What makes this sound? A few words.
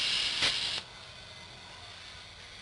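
unloader valve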